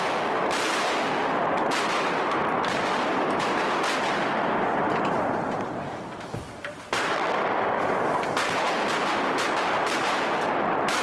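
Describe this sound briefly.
A large flock of gadwall ducks pouring in on rushing wings.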